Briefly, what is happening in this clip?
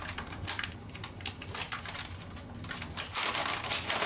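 Frozen strawberries clattering and knocking onto a parchment-lined metal baking tray, with the parchment paper rustling as a hand spreads them out.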